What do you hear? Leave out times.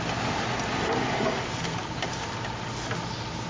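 A few light clicks and taps, scattered irregularly, over a faint steady hum.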